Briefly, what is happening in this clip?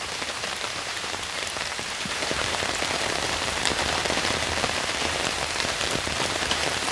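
Heavy rain falling steadily.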